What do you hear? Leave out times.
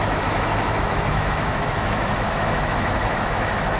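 Heavy recovery truck's diesel engine running steadily at low speed while it tows a tractor unit on a rigid tow bar.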